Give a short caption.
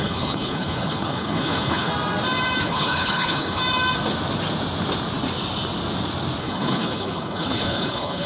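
Steady rumble of a passenger train rolling slowly through a rail yard, mixed with traffic noise.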